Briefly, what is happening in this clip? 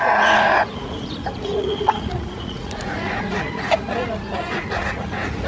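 Domestic poultry calling on a lawn.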